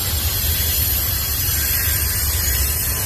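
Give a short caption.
Double-stack intermodal freight train's well cars rolling past: a steady low rumble with a high hiss of steel wheels on rail.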